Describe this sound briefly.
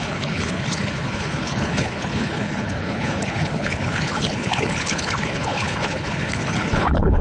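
Flowing river water, a steady even rush.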